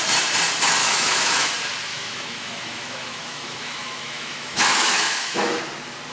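Loud hissing in two bursts: one for about two seconds at the start, a second about four and a half seconds in that fades out over a second, over a steady lower background hiss.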